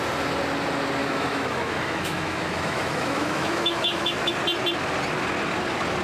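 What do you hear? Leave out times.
Diesel engines of many farm tractors running as they drive slowly past in a convoy, with horn toots and several short bursts of high beeping now and then.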